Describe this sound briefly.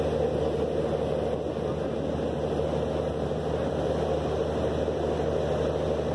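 A river ferry's engine drones steadily under way, with the rush of its wake and wash.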